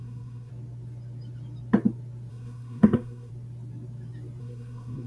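Two computer mouse clicks about a second apart, each a quick double tick, over a steady low electrical hum.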